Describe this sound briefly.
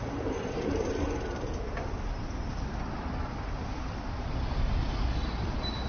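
City street noise heard from a moving bicycle, with the bike's freewheel ratchet ticking as it coasts.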